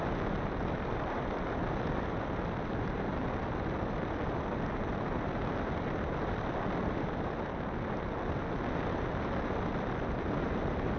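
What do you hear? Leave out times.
Steady loud rush of wind and propeller noise picked up by a camera mounted on a flying RC plane.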